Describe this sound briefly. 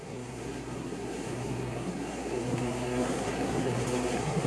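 Zero-turn riding mower's engine running steadily as the mower drives closer, growing gradually louder.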